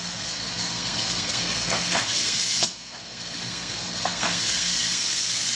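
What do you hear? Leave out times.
Glassworking bench torch flame hissing steadily and loudly.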